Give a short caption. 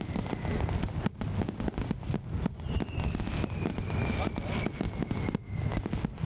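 Mascletà firecrackers going off in a dense, continuous barrage of rapid bangs, loud throughout.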